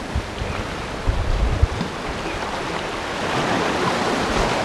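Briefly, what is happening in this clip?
Sea waves washing in over shoreline rocks, swelling and falling back several times.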